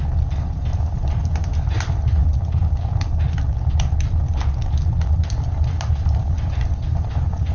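Wood fire crackling in a fireplace: irregular sharp pops and snaps, several a second, over a low steady rumble.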